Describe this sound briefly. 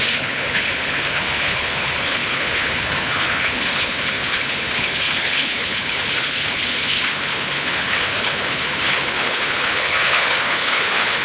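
High-pressure water jets from an ATL-5000 automated bundle-cleaning lance, a system rated up to 20,000 psi, blasting the outside of a heat exchanger tube bundle. The spray gives a loud, steady hiss.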